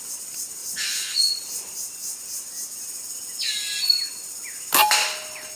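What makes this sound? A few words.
gunshot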